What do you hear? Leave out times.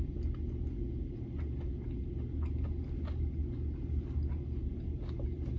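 A person chewing food, with faint scattered mouth clicks, over a steady low hum.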